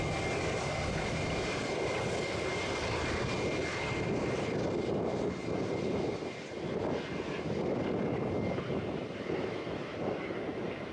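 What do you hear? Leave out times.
Airliner jet engines running loud and steady with a high whine.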